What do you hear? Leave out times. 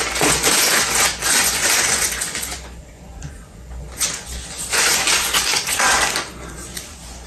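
Plastic bag of resistors rustling and crinkling as it is handled, with small clicks of the parts inside.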